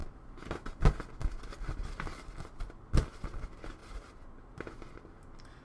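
Hands slapping and rubbing an inflatable beach-ball globe to spin it: scattered taps and crinkly rubbing, with two louder knocks, one about a second in and one about three seconds in.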